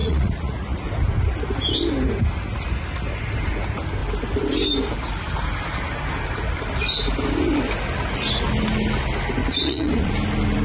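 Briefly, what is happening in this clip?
Domestic pigeons cooing.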